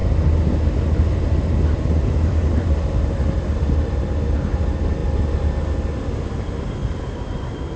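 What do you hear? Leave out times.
Sport-touring motorcycle riding along a road, its engine running under a low rumble of wind on the microphone.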